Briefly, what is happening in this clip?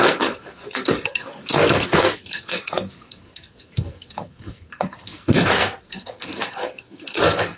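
Irregular clicks, snips and rustles of electrical cable wires being handled and trimmed with diagonal side cutters at a plastic electrical box.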